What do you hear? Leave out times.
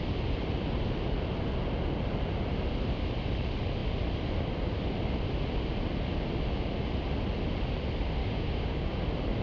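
Steady, loud rush of airflow over a camera mounted on a Fox glider in flight.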